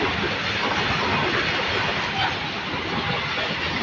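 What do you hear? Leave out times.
Freight train of open-top box wagons rolling past close by: a steady rush of wheel and rail noise.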